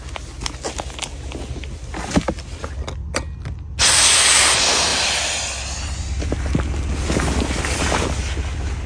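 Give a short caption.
Air rushing out of an opened valve on an inflatable floating tent.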